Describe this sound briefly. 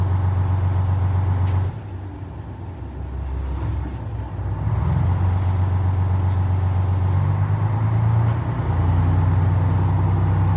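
JR Shikoku 1000 series diesel railcar heard from its cab: the diesel engine idles steadily with a few sharp clicks.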